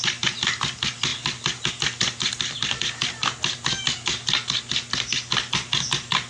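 A metal fork whisking raw eggs in a plastic plate, clicking against the plate in a rapid, even rhythm of strokes.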